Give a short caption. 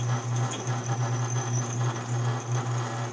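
Metal lathe running while a twist drill in the tailstock chuck bores a hole into a spinning aluminium workpiece.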